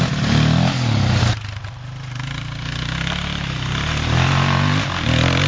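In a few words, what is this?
ATV engine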